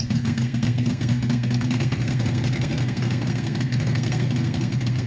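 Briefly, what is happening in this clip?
Toyota 2JZ-GE naturally aspirated inline-six that has just been started by jumping its starter wire by hand.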